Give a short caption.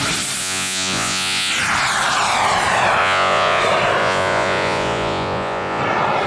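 Radio-controlled model jet taking off and climbing away, its engine a loud rushing whine.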